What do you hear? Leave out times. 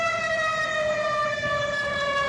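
Loud emergency alert siren wailing.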